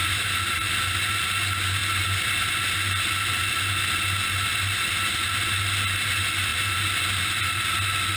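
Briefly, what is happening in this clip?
Large four-engine jet on final approach with its landing gear down, heard from just under the fuselage.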